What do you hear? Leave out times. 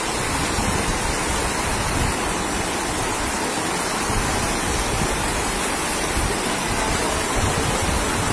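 Fast floodwater rushing down a street, a steady heavy noise of moving water.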